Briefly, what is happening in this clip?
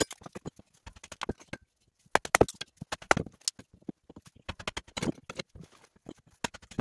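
Hatchet splitting a small log into kindling on a wooden floor.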